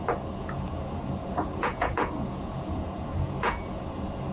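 Silicone spatula stirring a thin mixture in a ceramic bowl, with several light clicks and knocks as it strikes the bowl's side.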